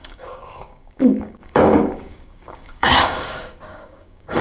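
A person eating, making short mouth and breath sounds: two brief hums, a breathy burst about three seconds in, and a short knock near the end.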